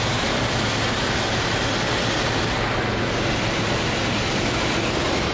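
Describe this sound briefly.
Water jets of a Karcher Opti Wash 8000 in-bay automatic car wash spraying the car, heard from inside the cabin as a steady rushing hiss over a low machine hum.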